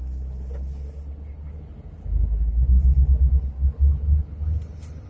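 Diesel engines of Komatsu crawler pipelayers rumbling under load as they hold a heavy pipe joint on their side booms. The rumble is steady at first, then from about two seconds in it turns heavier and uneven, rising and falling in swells.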